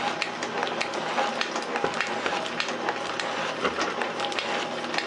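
Metal shaper running, its ram stroking back and forth as the tool takes a cutting pass across the top of a hold-down clamp blank. The machine runs steadily with frequent clicks and knocks over a constant whine.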